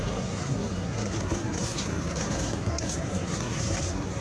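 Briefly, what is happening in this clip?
Outdoor ambience.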